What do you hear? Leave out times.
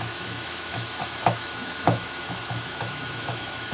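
Small screwdriver working in the centre of a Yuxin 11x11 puzzle cube during disassembly: irregular light clicks and taps of metal on plastic pieces.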